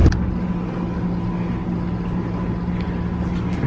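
Steady low electrical hum, with two faint ticks near the end. A brief louder noise at the very start cuts off abruptly.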